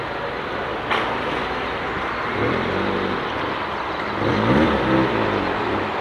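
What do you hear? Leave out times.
A small off-road 4x4's engine revs up and down several times, its pitch rising and falling as it works through deep mud.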